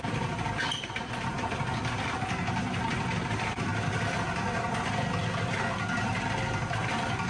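Industrial mixer's electric motors and worm gearbox running with a steady mechanical hum and whine, and a short click about half a second in.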